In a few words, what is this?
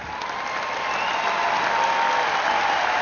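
applause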